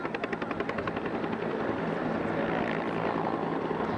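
Helicopter rotor chop: a fast, even pulsing in the first second or so that then evens out into a steady rushing noise.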